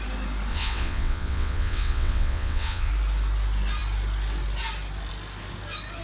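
A loud, steady low rumble starts suddenly and runs on, easing a little near the end, with a short hiss about every two seconds from the funhouse attraction's machinery.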